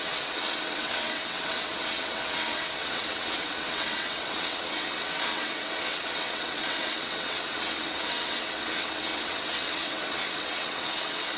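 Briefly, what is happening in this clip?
Elio Valeri 4M/65E wood copy lathe running, its cutters or sanding heads working the wooden blanks: a steady, even rasping noise with faint steady hums under it.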